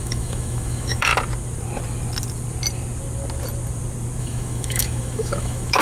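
Scattered clicks and clinks of loose bolts and a small hand tool being handled, with a sharper clack about a second in and a louder one near the end.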